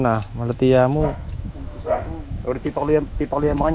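People talking in the local language, voices going back and forth.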